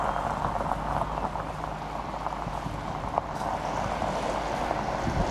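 2007 Dodge Charger SRT8's 6.1-litre Hemi V8 running at idle as the car rolls slowly over gravel, the tyres crunching and popping on the stones.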